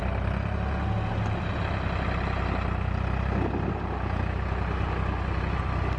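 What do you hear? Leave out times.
1999 New Holland 4630 tractor's turbo diesel engine running as the tractor drives.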